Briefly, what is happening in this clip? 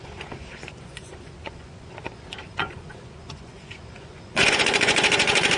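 Hart half-inch pneumatic impact wrench hammering on strut bolts.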